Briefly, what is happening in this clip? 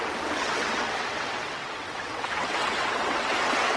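Ocean surf washing onto a beach.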